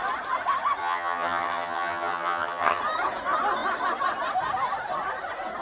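Sea water sloshing and splashing over a camera held at the water's surface, a dense bubbling wash that cuts off suddenly near the end.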